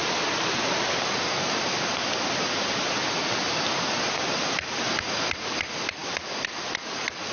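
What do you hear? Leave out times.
Rushing water of a rocky stream, its tone shifting abruptly at edits.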